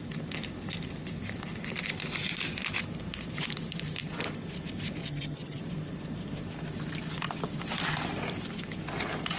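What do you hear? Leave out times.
Hands squishing and rubbing seasoning into raw chicken pieces: irregular wet crackling and squelching, busier in two stretches, over a steady low hum.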